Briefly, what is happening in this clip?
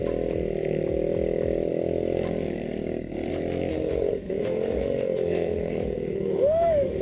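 Small single-cylinder engine of an automatic-scooter-based trail bike running hard under load on a steep dirt trail.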